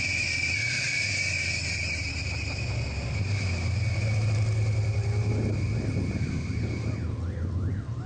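Off-road race trucks' engines running low as they drive slowly past, swelling as one passes close by. Over them a steady high-pitched tone sounds and cuts off suddenly about seven seconds in.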